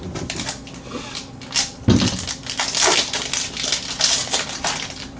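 A thump about two seconds in, then a hockey card pack's wrapper being torn open and crinkled by hand for about three seconds.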